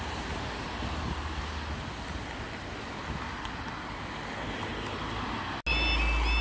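Cars passing over the level crossing for about six seconds. After an abrupt cut, the crossing's audible warning alarm sounds: a high stepped tone repeating about twice a second, over a low rumble.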